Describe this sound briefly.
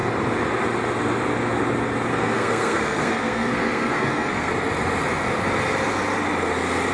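Several farm tractors' diesel engines working under load on a silage clamp as buckrakes push and spread cut grass. The engines drone steadily, with their note shifting up and down.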